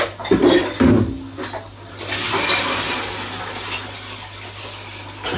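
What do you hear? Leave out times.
Kitchen utensils knocking and clinking against metal pots and pans, a dozen or so separate strikes.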